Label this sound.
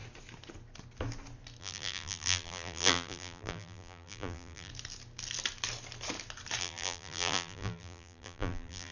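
card pack wrapper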